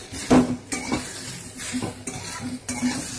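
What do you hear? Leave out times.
Cauliflower and potato pieces frying in mustard oil in a metal kadai, with a steady sizzle.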